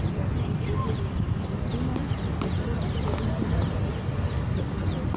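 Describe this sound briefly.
Several sharp knocks of cricket bats striking balls in practice nets.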